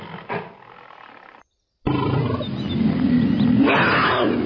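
Tiger growling and roaring, with the loudest roar about four seconds in. There is a brief silent break just before the halfway point.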